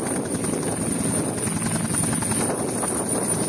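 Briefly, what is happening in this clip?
Bell 212 helicopter hovering low, its two-bladed main rotor beating steadily over a high, steady whine from its twin turboshaft engines.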